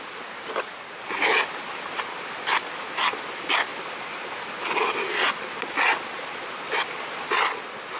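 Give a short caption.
Fingers and a metal spoon stirring and scraping flour and water in a bowl, mixing sujebi dough by hand. Irregular short scratchy rustles, with sharp clicks where the spoon knocks the bowl.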